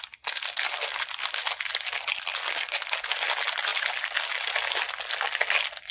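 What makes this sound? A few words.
plastic bag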